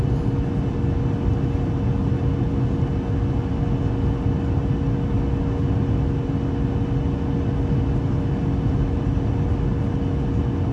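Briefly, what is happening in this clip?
Cabin noise in a Boeing 737 airliner on final approach to landing: the jet engines' steady drone and the rush of air past the fuselage, with two steady hum tones.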